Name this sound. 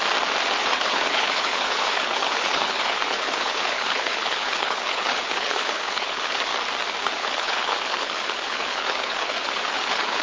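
rain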